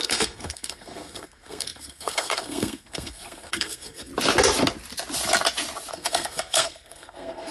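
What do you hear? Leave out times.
Irregular clicks, scrapes and rustles of hand-working plastic pump parts, as the power cord of a Liberty Pumps Ascent macerator pump is pulled through its grommet and the assembly is taken apart.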